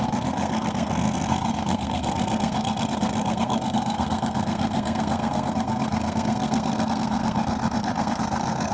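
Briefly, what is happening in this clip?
Jet sprint boat's injected V8 engine idling loud and steady on its trailer, with an unbroken, even tone that does not rise or fall.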